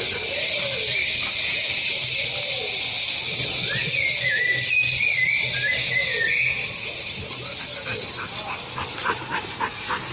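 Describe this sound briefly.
Two dogs panting and sniffing around plants, the panting coming in quick repeated breaths. Three clusters of short high chirps come and go over it.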